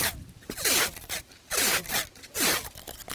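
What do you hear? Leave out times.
Work at a stack of pulled wooden deck boards.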